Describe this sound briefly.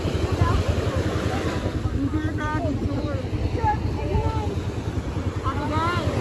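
A motorboat engine running steadily: a low, fast, even pulsing rumble that goes on throughout, with people talking over it at times.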